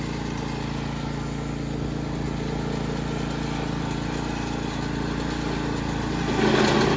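Husqvarna 52-inch zero-turn mower engine running at a steady idle. About six seconds in it briefly runs louder and rougher as the mower is driven forward and its front casters climb onto the wooden boards.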